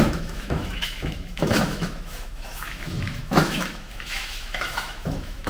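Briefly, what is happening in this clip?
Chunks of broken concrete and plaster rubble dropped by hand into a plastic bucket.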